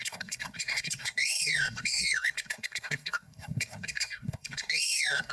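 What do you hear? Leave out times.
Imitation bird sounds blown on a small hand-held wooden bird call into a microphone: a fast stream of clicking chatter with repeated whistled calls that each rise and fall.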